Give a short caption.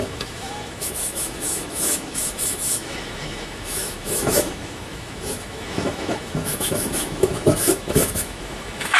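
Stick of charcoal scratching across drawing paper in short strokes, some in quick runs.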